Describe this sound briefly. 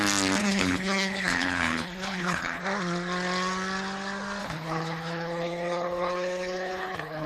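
Hyundai i20 N Rally2 rally car's turbocharged four-cylinder engine.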